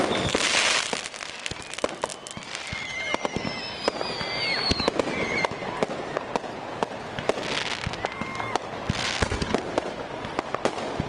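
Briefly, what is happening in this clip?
Fireworks going off in a dense run of sharp cracks and bangs with crackling, with high whistles that glide down in pitch.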